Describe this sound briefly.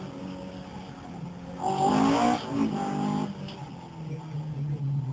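Alfa Romeo Giulia Super's freshly rebuilt twin-cam four-cylinder racing engine heard from inside the cabin, revving up and dropping back again and again through tight turns. Tyres squeal with a held high tone in several of the corners.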